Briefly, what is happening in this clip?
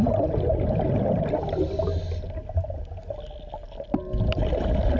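Scuba diver breathing through a regulator underwater.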